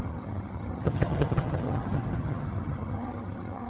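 A quick burst of sharp knocks and thuds about a second in, lasting about a second, over a steady low background hiss.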